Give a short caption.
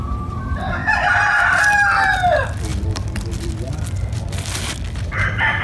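A rooster crowing again and again, about six long calls. Between the calls come sharp clicks and clatters of ice cubes dropping into a plastic tub and being stirred with a plastic spoon.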